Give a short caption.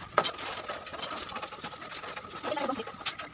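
Pieces of coconut-shell charcoal clattering and clinking as they are scooped by hand from a sack into a plastic bag, in irregular clicks.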